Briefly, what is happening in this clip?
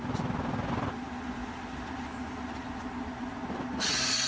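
Air-powered random-orbital sander running against a car's body panels, a steady hum with a hissy rasp.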